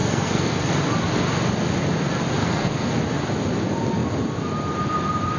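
Steady rushing noise of wind on the microphone and tyres on a rain-wet road while moving along.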